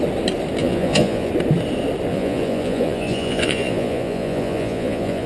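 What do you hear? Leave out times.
Steady rush of flowing river water, with several short, sharp clinks of a camp cookset being handled.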